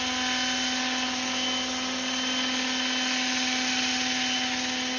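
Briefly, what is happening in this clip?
A palm sander and a cordless drill-driven lathe sanding a spinning teak dowel.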